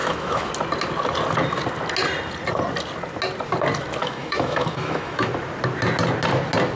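Wooden spatula stirring chunks of beef liver in thick spice paste inside an aluminium pressure cooker, scraping and knocking irregularly against the pot's bottom and side. The knocks come quicker and louder near the end.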